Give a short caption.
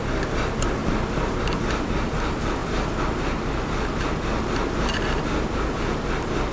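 A steady low hum in the shop.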